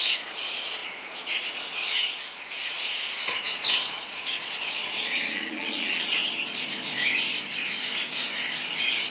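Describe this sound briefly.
A brood of parrot nestlings calling together in the nest: a constant raspy chattering of many short, overlapping chirps.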